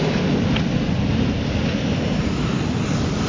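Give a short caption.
Ocean surf washing over rocks and sand, with heavy wind buffeting the microphone as a loud, low rumble.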